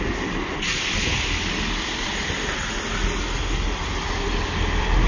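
A pair of Class 158 diesel multiple units running past at a station, with a low, steady rumble. A steady hiss starts suddenly about a second in and carries on.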